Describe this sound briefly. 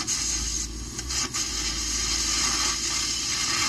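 Air carbon arc gouging torch running at over 400 amps, cutting out a crack in a loader bucket before it is welded.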